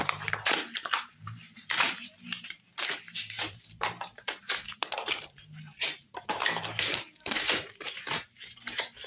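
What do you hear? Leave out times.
Crayola cardboard boxes and paper packaging being torn apart and crumpled by hand: a quick, irregular run of ripping and crinkling.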